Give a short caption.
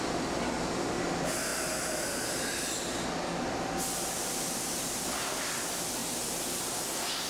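Okuma MC-50H horizontal machining center running loudly under power: a steady mechanical drone with a high hiss that starts and stops several times, as a manual pallet change is set going.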